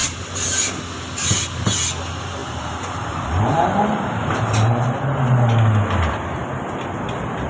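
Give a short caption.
Vehicle engines running.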